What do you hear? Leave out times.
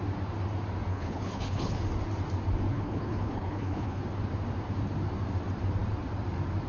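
Steady low background rumble, like road traffic.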